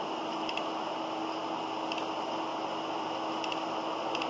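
Steady hiss with a faint hum from the recording microphone, with a few short computer mouse clicks, some in quick pairs.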